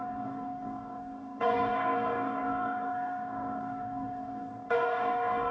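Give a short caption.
A bell tolling slowly.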